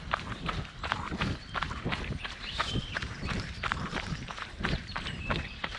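Running footsteps on a dirt forest trail, about three steps a second, over a steady low rumble.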